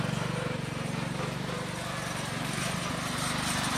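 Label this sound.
riding mower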